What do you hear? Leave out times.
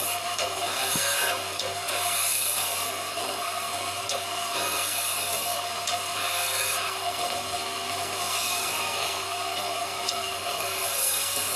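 Lathe tool cutting a spinning wooden blank: a continuous scraping, shaving hiss over the steady hum of the running lathe.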